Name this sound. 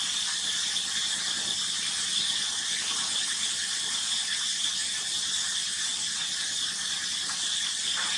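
insects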